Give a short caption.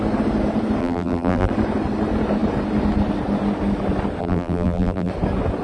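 Rental ATV's engine running steadily while riding along a road, with wind buffeting the microphone.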